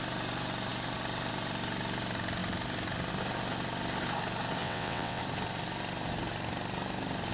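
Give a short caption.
Mini skid steer loader's engine running steadily under throttle as the machine works a log grapple, its note dipping briefly a few times.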